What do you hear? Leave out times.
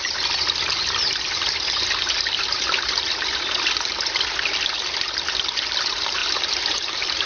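Small forest stream trickling and splashing over stones in a steady wash of water.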